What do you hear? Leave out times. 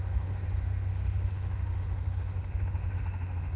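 Helicopter running at a distance: a steady low rumble.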